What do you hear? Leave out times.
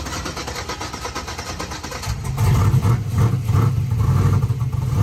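Pickup truck's modified 416-cubic-inch engine running with the hood open.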